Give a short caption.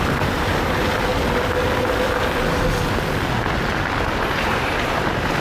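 Fat bike tyres rolling steadily over a paved path, a constant rushing noise with a few small clicks.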